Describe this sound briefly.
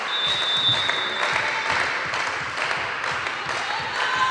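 Indoor volleyball match: the ball is struck and hits the court again and again, with shouting and voices ringing through the sports hall.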